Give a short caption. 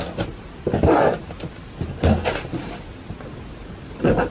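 Box cutter slitting the packing tape along a cardboard box seam.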